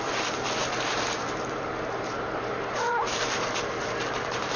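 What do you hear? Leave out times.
Domestic cat shut in a room, scratching and rattling at the closed door in short bursts.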